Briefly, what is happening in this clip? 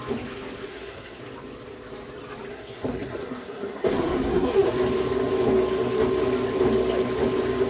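Cylinder honing machine running in an engine block bore, with honing fluid pouring and splashing from the coolant hose: a steady mechanical hum under a rush of liquid.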